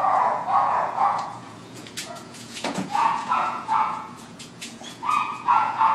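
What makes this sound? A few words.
dog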